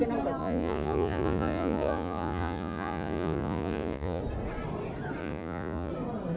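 Several people chattering and talking over one another, with a momentary break in the sound about four seconds in.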